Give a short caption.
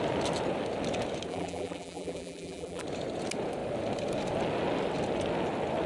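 Mountain bike riding along a dirt singletrack: a steady rushing noise of tyres and wind, with a handful of sharp knocks as the bike rattles over bumps.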